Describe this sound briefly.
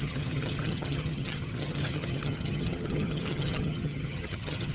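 Mountain bike riding down a grassy, stony ridge trail: wind buffets the microphone while the tyres roll over dirt and stones and the bike rattles and clicks over bumps.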